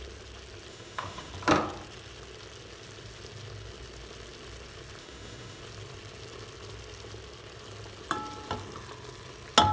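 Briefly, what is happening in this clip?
Beef pieces frying in ghee in a pressure cooker pot, a steady low sizzle.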